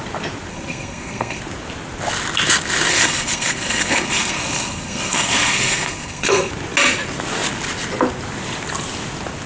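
A paper napkin rustling as it is pressed and wiped across the face, with small clicks, then two short sharp noises about half a second apart and a third a little later.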